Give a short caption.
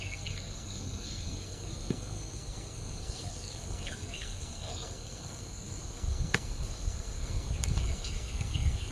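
Steady high-pitched drone of insects, with short chirps now and then.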